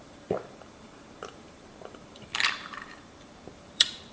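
Small swallowing and mouth sounds as ice water is drunk from a glass, then a sharp clink of ice cubes in the glass near the end, followed at once by a loud breathy exhale.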